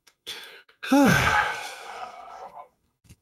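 A man's sigh: a short voiced groan falling in pitch that trails off into a breathy exhale lasting under two seconds, after a faint intake of breath.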